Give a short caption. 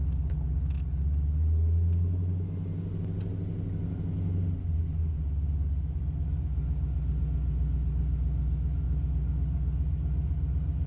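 Engine of a Factory Five '33 Ford hot rod roadster running as it drives, heard from its open cockpit.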